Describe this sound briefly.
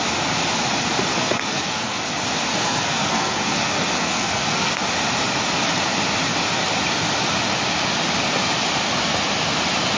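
Steady outdoor rushing noise with no change in level.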